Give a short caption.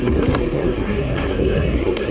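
Steady low rumble of wind and motion noise on the microphone of a camera riding a Segway, with a faint whine from the Segway's drive rising and falling in pitch with speed.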